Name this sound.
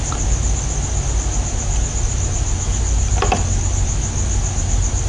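keypad button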